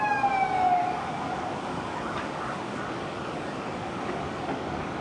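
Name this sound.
siren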